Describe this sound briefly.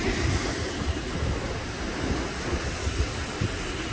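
Wind buffeting the microphone over steady surf breaking and washing up the sand.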